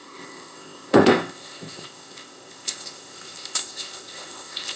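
Hands kneading wheat-flour dough on a table, with one loud thump about a second in and a few lighter knocks after it.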